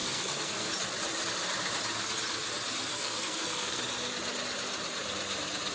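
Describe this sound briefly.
Tractor-mounted wheat reaper cutting, its cutter bar clattering over the running tractor engine in a steady, dense mechanical rattle.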